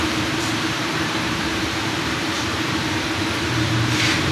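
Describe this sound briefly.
Steady hum over a mix of traffic-like rumbling.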